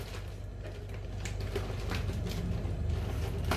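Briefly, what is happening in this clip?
Dishes and utensils clattering and clinking on a kitchen counter while noodles are being prepared.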